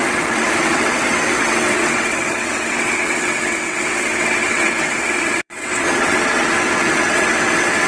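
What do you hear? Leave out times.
Milling machine running and cutting the flats of a hexagon nut: a steady motor hum with cutter noise.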